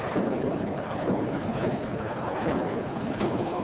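Several sharp smacks of strikes landing between wrestlers in a ring, the loudest about a third of a second in and another just before three seconds, over the murmur of a crowd in a hall.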